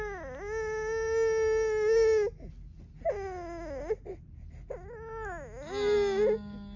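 Five-month-old baby crying in loud wails. The first cry is drawn out for about three seconds, and shorter cries follow with brief breaks between them.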